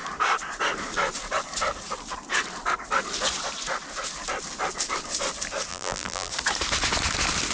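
A Wachtelhund (German spaniel) panting rapidly and evenly, about three pants a second, close by, with rustling and footsteps in snowy undergrowth. A low rumble rises near the end.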